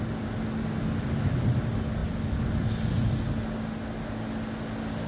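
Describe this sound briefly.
Heavy thunderstorm rain with strong wind gusting against the microphone in irregular low surges. Underneath there is a steady low hum from an idling engine.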